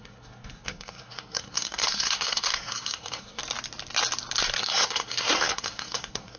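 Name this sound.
card pack wrapper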